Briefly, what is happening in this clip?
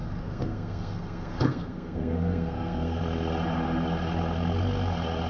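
Engines running steadily: a four-wheel drive's engine and a landing barge's engines under way, the engine note changing abruptly several times.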